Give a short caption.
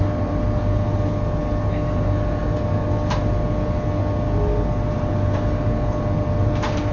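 Inside a Mark 4 carriage of an Intercity 225 train running at low speed: a steady rumble with a constant hum, and scattered clicks of the wheels over rail joints and pointwork.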